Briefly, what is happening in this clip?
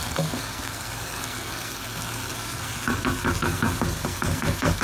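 Prawn and potato curry sizzling and simmering in a pan, a steady low hiss.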